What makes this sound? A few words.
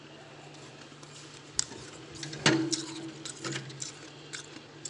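frost scraping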